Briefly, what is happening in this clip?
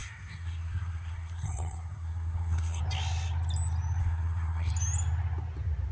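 A handful of short, high bird chirps scattered over a steady low rumble.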